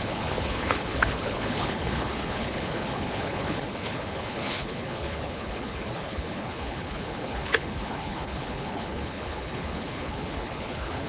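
Steady high-pitched drone of an insect chorus, with a single faint tick about seven and a half seconds in.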